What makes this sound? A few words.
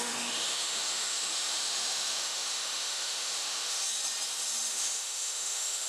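table saw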